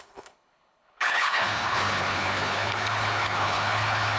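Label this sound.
motorcycle engine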